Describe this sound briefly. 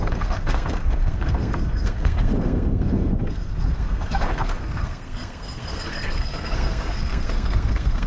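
Mountain bike riding down a rocky trail: a constant rumble of wind on the action-camera microphone, with a rapid, irregular rattle and knocking from tyres and bike over rock.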